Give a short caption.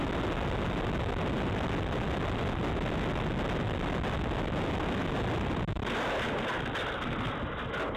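RC model plane's engine and rushing wind on its onboard camera microphone, loud and distorted throughout the flight.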